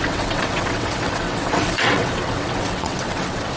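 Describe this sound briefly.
Thick tteokbokki sauce simmering in a pan, with a steady hiss and small pops as bubbles burst.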